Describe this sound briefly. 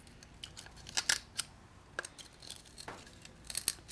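Peel ply being torn off a cured carbon fiber tube by hand, giving short, irregular crackling rips as the fabric pulls away from the resin.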